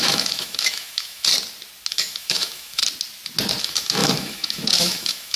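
Megaminx puzzle being turned by hand: quick plastic clicks and clacks of its faces rotating, in irregular flurries, the loudest about five seconds in.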